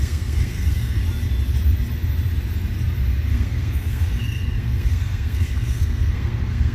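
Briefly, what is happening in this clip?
Double-stack intermodal container well cars rolling past: a steady low rumble of steel wheels on rail.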